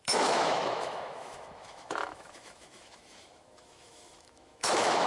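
Two pistol shots about four and a half seconds apart, each a sharp crack with a long fading tail. A fainter sharp sound follows the first shot about a second and a half later.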